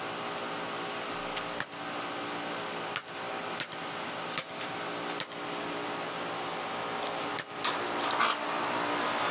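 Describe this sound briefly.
Steady machine hum of outdoor air-conditioning condenser units running.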